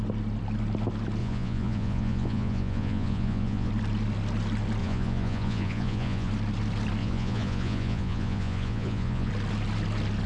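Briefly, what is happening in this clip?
Bass boat's outboard motor running at a steady cruising speed, a constant low hum over the rush of water along the hull and wind.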